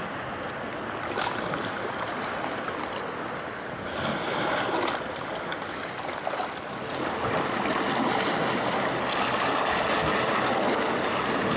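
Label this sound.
waves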